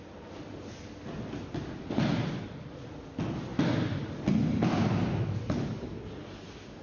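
Thumps of bodies landing on tatami mats as aikido partners are thrown and take breakfalls, several irregular impacts with a short ring of the hall after each, the strongest about two, three and a half and four and a half seconds in.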